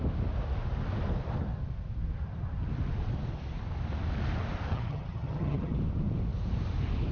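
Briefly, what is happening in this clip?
Small waves washing in and out on a sandy beach.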